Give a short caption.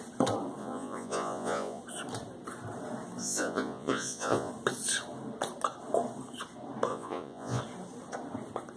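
Soft, wordless whisper-like mouth and breath sounds from a man, broken by many small clicks and brushes.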